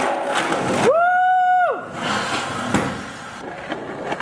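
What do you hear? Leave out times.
Skateboard wheels rolling on rough asphalt, a steady gritty rumble broken by sharp clacks of the board.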